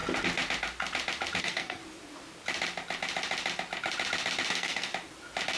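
Paintbrush rapidly tapping and scrubbing on a wax-coated wood panel, a fast run of ticks about ten a second. It comes in two bursts, the second from about two and a half seconds in, and a third begins near the end.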